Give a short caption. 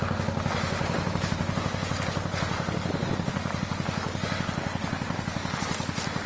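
ATV engine idling with an even, fast pulse, slowly getting quieter.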